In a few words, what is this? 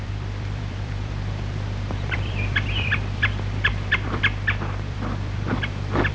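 bird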